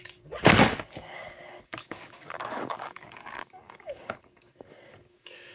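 Cardboard shipping box being opened with a box cutter: a loud ripping burst about half a second in, then quieter scraping and rustling of tape and cardboard with small clicks.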